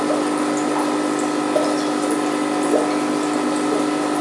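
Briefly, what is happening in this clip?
Aquarium filter pump running with a steady hum, water bubbling and trickling, with a few small drips and plinks.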